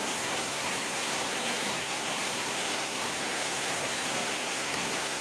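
Rain falling steadily, an even, unbroken hiss of a downpour.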